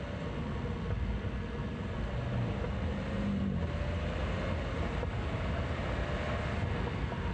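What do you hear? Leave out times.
Daihatsu Rocky 1.0 Turbo's three-cylinder turbocharged engine heard from inside the engine bay while driving, a steady running sound whose pitch rises slowly as the car gathers speed.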